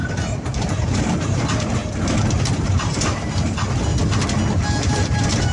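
Vehicle driving over a rough dirt road, heard from inside the cab: a steady low rumble with irregular knocks and rattles as it rides the bumps.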